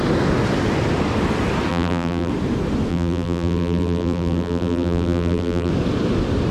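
Ocean surf washing up the beach, a steady rush, with wind rumbling on the microphone.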